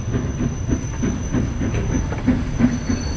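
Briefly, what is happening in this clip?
A train running past.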